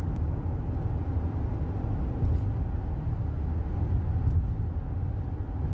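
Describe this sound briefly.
Steady low rumble of a car driving along the road, tyre and engine noise.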